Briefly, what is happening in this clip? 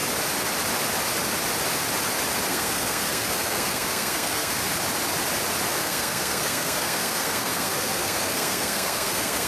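River in high water pouring over a flood-control cascade, a steady rushing torrent of white water.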